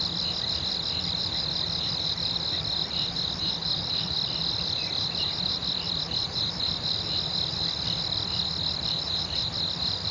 水上巷桃米里, Puli Township - In the grass
Early morning, Bird sounds, Insect sounds, In the grass, River Sound
Zoom H2n MS+XY